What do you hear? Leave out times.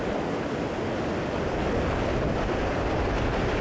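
Steady rush of a mountain river's current.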